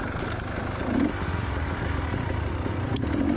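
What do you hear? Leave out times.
Trail motorcycle engines running steadily.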